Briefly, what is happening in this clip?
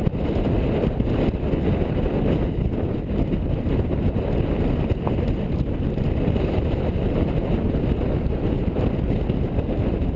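Car driving down a rough, grooved concrete mountain track: a steady low rumble of tyres on the rough surface and engine, picked up by a microphone mounted on the outside of the car.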